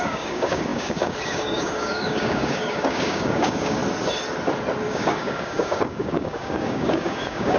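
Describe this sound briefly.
InterCity 125 (HST) slowing into its terminus.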